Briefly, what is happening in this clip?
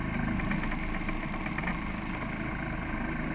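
Sportfishing boat at sea.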